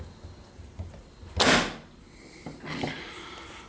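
Antique magneto turned over by hand: one short snapping hiss about one and a half seconds in as it fires a spark across a wide test gap, then a faint click near three seconds. The magneto is throwing a good spark.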